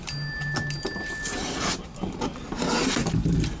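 A gloved hand rubbing and knocking lightly against stacked aluminium card briefcases, with a cluster of scrapes and clicks about three seconds in.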